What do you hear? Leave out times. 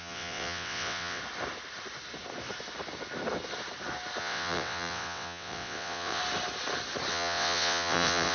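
Boeing 787-9 airliner's jet engines at departure power, a steady whine over a heavy roar.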